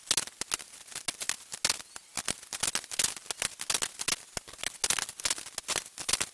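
Click-type torque wrench working the main bearing cap bolts of a 5.9 Cummins 12-valve block up to the final 130 ft-lb: a fast, uneven run of sharp ratchet clicks, with the wrench's release click as each bolt reaches torque. The clicking stops just before the end.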